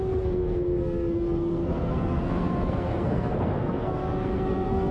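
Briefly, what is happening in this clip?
Yamaha sport motorcycle's engine running at highway speed under a steady rush of wind noise.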